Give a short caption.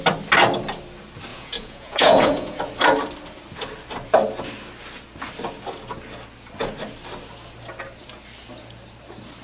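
Metal burner tubes and grill parts of a Weber gas grill clinking and rattling as they are handled and worked into place.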